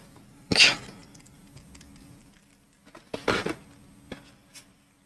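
A cardboard box of plastic marker pens being handled: two brief scraping rustles, about a second in and again around three and a half seconds in, with a few faint clicks.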